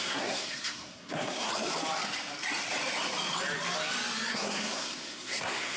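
Radio-controlled monster truck running on a concrete floor: its electric motor whines up and down as it is driven, with a series of sharp knocks from the truck bumping and landing.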